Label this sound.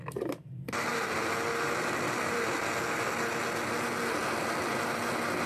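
blender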